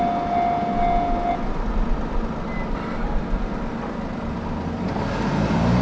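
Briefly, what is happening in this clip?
A small car driving slowly past toward the railway crossing.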